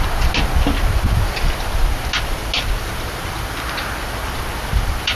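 A few sharp, irregular clicks at the battery charger's controls, with no starter cranking and no engine sound. The charger is unplugged, so the Kohler Courage engine does not turn over.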